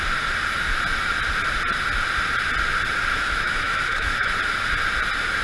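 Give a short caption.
Steady evening insect chorus: an unbroken high-pitched drone over a faint low rumble.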